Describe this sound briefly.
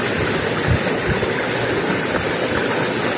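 Water running steadily through a small shallow channel at the edge of a rice paddy, an even rushing trickle.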